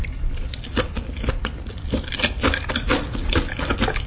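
A person chewing a spoonful of rice burger close to the microphone, with many short, irregular mouth clicks.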